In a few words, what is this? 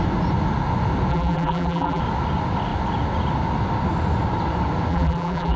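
ambient noise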